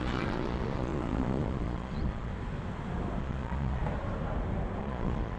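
Steady city street noise with traffic, and wind rumbling on the microphone of a moving bicycle.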